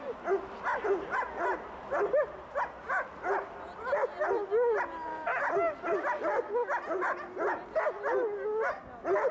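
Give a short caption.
German shepherd barking without a break in rapid, excited barks with yips and whines between them, at the decoy during protection training.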